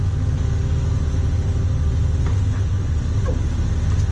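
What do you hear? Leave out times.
Sportfishing boat's inboard engines running steadily, a low constant rumble.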